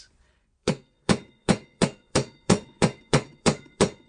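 Hammer tapping a new wheel bearing into a Suzuki GSF 650 Bandit's front wheel hub, driving it home the old-school way instead of with a press. About a dozen sharp metallic strikes, evenly spaced at roughly three a second, start about a second in, and each rings briefly.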